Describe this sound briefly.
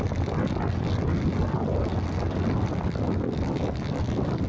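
Steady wind buffeting on the microphone, with road and traffic noise, while riding along a busy street.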